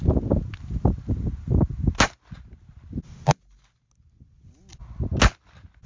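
12-gauge shotgun firing: three sharp shots a second or two apart, the first about two seconds in, after a low rumbling noise.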